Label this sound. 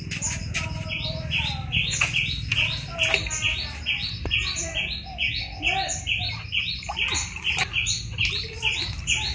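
bird, water splash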